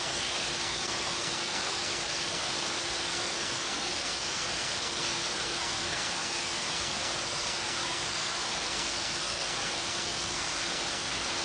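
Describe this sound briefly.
Steady, even rushing noise with a faint constant hum underneath, unchanging throughout.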